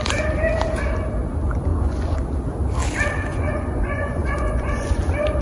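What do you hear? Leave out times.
Beagles barking out of sight, short clipped notes repeated in quick runs of several barks.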